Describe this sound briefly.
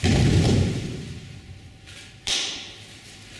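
Percussive hits from a group of performers moving in unison on a wooden stage.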